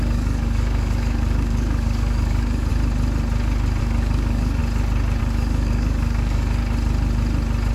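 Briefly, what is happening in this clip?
Single-decker bus's diesel engine idling steadily, a deep rumble with a constant hum that does not change.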